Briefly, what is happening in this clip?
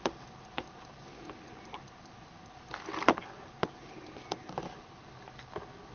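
Charles Laroche pocket watch movement running, its balance and escapement giving a rapid, even ticking.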